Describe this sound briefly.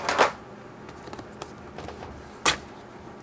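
Fingers rubbing and picking at the clear seal sticker on a cardboard CPU box.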